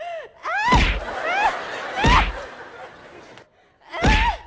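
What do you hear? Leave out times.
A man's short, high-pitched vocal squeals of 'é!', about eight of them, each a quick rise and fall in pitch. Several land together with a dull thud.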